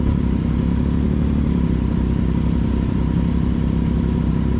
Sound effects > Other mechanisms, engines, machines
clip prätkä (3)
Description (Motorcycle) "Motorcycle Idling: distinctive clicking of desmodromic valves, moving pistons, rhythmic thumping exhaust. High-detail engine textures recorded from close proximity. Captured with a GoPro Hero 4 on the track at Alastaro.The motorcycle recorded was a Ducati Supersport 2019."
Motorcycle, Supersport